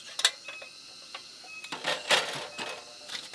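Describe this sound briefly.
Metal camping cookware and a portable gas stove being handled on a table: repeated clinks, clicks and knocks, some with a short metallic ring.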